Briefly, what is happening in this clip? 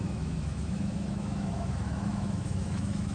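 Steady low drone of a running motor-vehicle engine.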